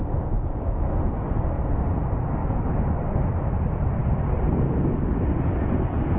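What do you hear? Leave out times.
Four Rolls-Royce RB211-524 turbofans of a Boeing 747-400 freighter running at takeoff power during the takeoff roll: a loud, steady, deep rumble.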